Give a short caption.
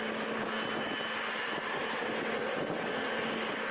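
Boeing 777-300ER's GE90-115B turbofan engines running at low taxi power.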